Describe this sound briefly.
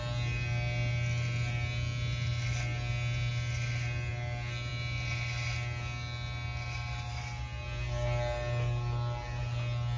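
Corded electric hair clippers buzzing steadily as they run over a closely shaved scalp, evening the hair to one length. The buzz dips briefly a few times.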